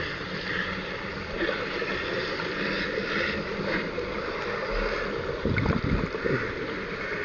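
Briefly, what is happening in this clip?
Muffled, steady water noise picked up by a camera held underwater while snorkeling, with a few dull low thumps scattered through.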